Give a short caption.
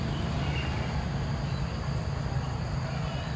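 Plaintive cuckoo calling far off, series of short high whistled notes in several bouts, among other distant birdsong, over a steady low hum.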